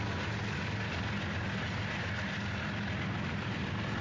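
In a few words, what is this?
freight train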